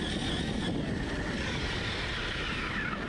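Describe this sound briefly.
Onboard sound of an Arrma Kraton RC monster truck driven fast over grass. Its brushless electric motor whines, rising and falling in pitch with the throttle several times, over a steady rumble of tyres and drivetrain.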